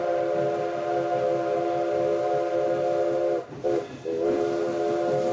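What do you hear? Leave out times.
Steam locomotive CNJ 113 working hard as it approaches, its exhaust chuffs coming quicker and louder.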